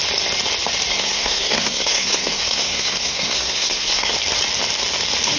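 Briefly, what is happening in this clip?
Egg and glass noodles frying in hot oil in a steel wok, a steady sizzling hiss, stirred and tossed with a metal spatula.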